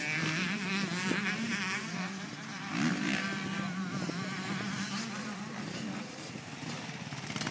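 Several motocross dirt bike engines revving as the bikes race along the track and through a turn. The pitch rises and falls with the throttle, with a sharp rev-up about three seconds in.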